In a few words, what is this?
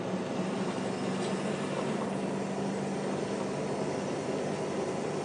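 bus engine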